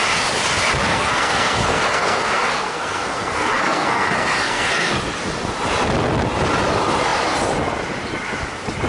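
Freight wagons of a container train passing close at speed: steady rolling rumble with a rhythmic clatter of wheels over the rail joints, and some wheel squeal from the tight curve.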